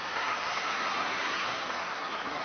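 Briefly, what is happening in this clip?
Kenworth T800 dump truck's diesel engine running as the truck rolls past at low speed and pulls away.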